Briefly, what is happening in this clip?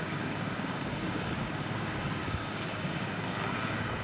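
Coast Guard Super Puma helicopter hovering low: a steady rotor and turbine noise with a steady low hum, holding level throughout.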